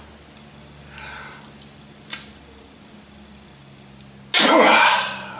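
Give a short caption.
A man blowing hard by mouth into one port of a Mercedes M117 air pump shutoff valve in three strong puffs and one short one. Air does not pass through: the valve is holding closed, as it should when no vacuum is applied.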